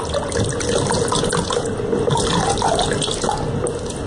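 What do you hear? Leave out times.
Ethanol poured in a thin stream into a plastic bucket of raw soap mixture, trickling and splashing, with many small scattered ticks and splashes. This is the stage where the alcohol is added slowly to the saponifying oil and lye.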